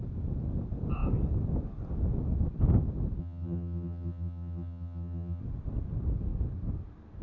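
Wind buffeting the microphone, a rough low rumble that rises and falls throughout, with a single sharp knock about two and a half seconds in.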